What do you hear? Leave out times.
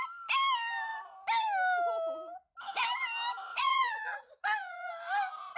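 Small dog howling in a run of short howls and yelps, each sliding down in pitch.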